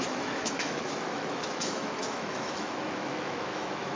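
A tennis ball knocking sharply several times in the first two seconds as it shoots out of an exhaust pipe and bounces across a concrete floor, over a steady rushing noise.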